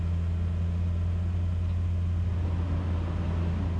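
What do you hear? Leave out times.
Land Rover's engine running at low speed on an off-road trail.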